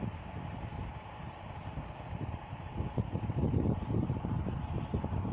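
Low, uneven rumbling background noise.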